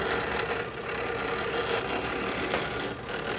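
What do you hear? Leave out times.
HP 7470A pen plotter drawing curves.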